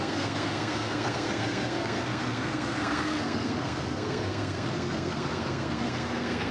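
Field of street stock race cars' engines running together on the dirt oval, a loud, steady drone with no break.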